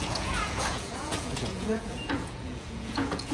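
Background chatter of people talking nearby, quieter than the main voice, with a few light clicks and knocks.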